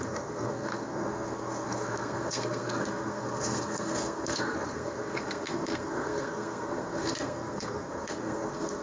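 Plastic model-rocket fins being snapped and slid into a plastic fin can: scattered light clicks and handling noises at irregular intervals, over a steady low hum.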